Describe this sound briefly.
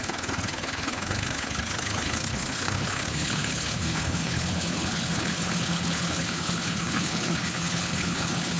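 Tractor diesel engine running under way as the tractor works a field, pulling a tillage implement through dry soil.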